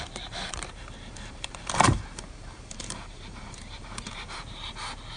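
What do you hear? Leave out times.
A cat moving about inside a wooden drawer: faint scratching, scraping and tapping of claws and paws on the boards.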